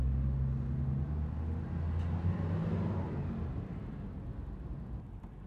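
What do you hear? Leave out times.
A motor vehicle driving past on the street.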